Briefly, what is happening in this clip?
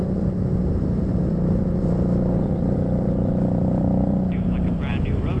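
Motorcycle engine running at a steady cruise, one even pitch throughout, with road and wind noise.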